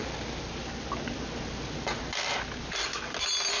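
Handling noise from working the yarn close to the microphone: a brief rustle about two seconds in, then a light clink and a short scuffle near the end, over a steady low hum.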